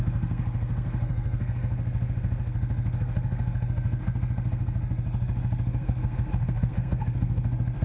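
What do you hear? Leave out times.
Yamaha Sniper 155R's single-cylinder engine idling steadily through a plug-and-play UMA Racing aftermarket exhaust.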